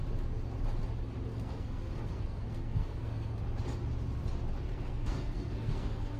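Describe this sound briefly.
A bus heard from inside its cabin while driving.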